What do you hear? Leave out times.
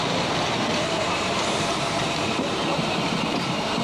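Px48 narrow-gauge steam locomotive moving along the track, a steady noisy rumble with no clear exhaust beat.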